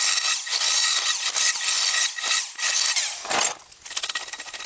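A drill bit grinding through the stamped steel of a compact spare wheel, boring a new bolt hole, with brief dips in the noise. A single loud clank about three and a half seconds in, then a few light clicks.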